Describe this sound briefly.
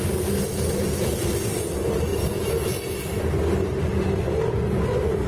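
Freight train of covered hopper cars rolling past, its steel wheels running steadily on the rails.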